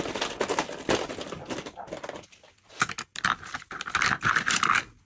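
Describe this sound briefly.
Hands unpacking a cardboard box: cardboard flaps and packaging rustling and tearing, with scattered light clicks and knocks of small wooden pieces.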